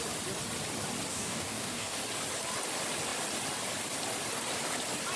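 Heavy rain pouring down steadily, an even, unbroken hiss of the downpour.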